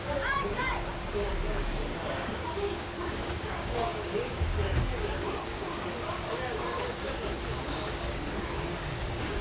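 Water pouring steadily from a backyard pool's stone spillway waterfall into the pool, with indistinct voices and a child's cry over it.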